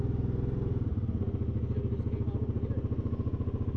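Four-wheeler (ATV) engine running steadily with an even, fast pulse.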